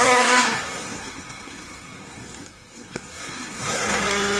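Snowmobile engine revving hard with the track churning deep snow, then dropping off to a low idle. A sharp click comes about three seconds in, and then the engine revs up again and holds a steady high pitch.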